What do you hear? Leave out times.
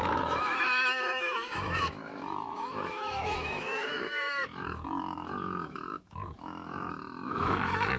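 Several pigs grunting and squealing, their calls overlapping almost without a break, with a few short lulls.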